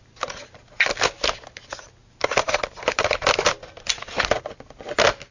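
A run of sharp, irregular light clicks and taps, several a second in uneven clusters, starting about a second in.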